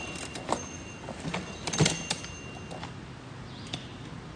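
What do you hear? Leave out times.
Mountain bike clattering over trail rocks.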